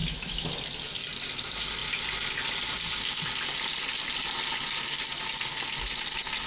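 Beef rib pieces browning in hot oil in a pot: a steady sizzle with fine crackling.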